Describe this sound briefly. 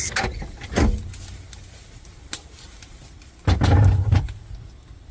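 Light clicks and crackles as a kindling fire is lit.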